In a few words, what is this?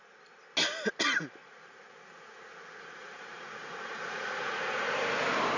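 vehicle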